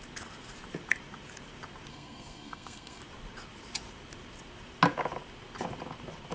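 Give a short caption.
Scattered sharp clicks and taps of plastic as hands press Play-Doh into a clear plastic mould and handle Play-Doh tubs on a tabletop.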